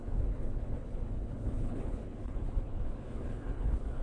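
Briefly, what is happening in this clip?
Motorcycle on the move, heard from the bike itself: wind buffeting the camera microphone in a steady rumble, with the engine running underneath.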